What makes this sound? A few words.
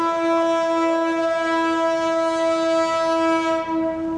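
ship horn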